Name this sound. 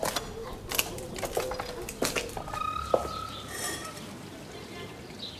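footsteps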